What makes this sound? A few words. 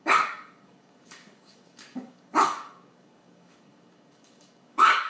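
dog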